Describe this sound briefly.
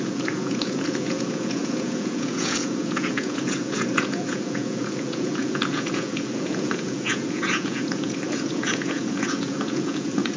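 Persian cat eating watermelon: wet chewing and licking with many small clicks and smacks.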